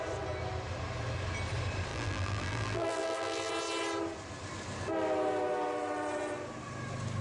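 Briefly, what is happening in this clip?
Norfolk Southern diesel freight locomotive's air horn sounding for a grade crossing: several long blasts.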